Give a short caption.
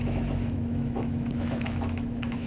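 Black-and-tan shorthaired dachshund puppy eating a jerky treat from a hand on a wooden desk.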